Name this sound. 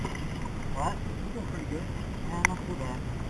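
voices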